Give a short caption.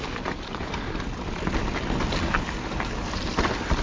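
Calibre Triple B mountain bike ridden along a trail, with the rolling noise of the tyres and scattered clicks and rattles from the bike.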